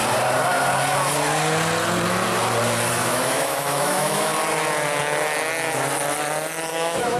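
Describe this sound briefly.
Several rear-wheel-drive folkrace cars' engines revving hard through a bend, their notes rising and falling over one another as the cars slide.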